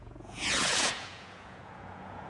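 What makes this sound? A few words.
firework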